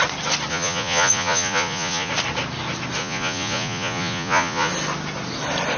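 Soft Coated Wheaten Terrier panting.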